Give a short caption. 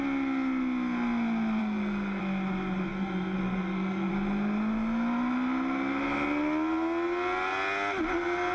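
Motorcycle engine heard onboard at track speed. Its pitch rises and falls in long sweeps with the throttle, broken by about four sharp brief dips at gear changes, over a constant rush of wind noise.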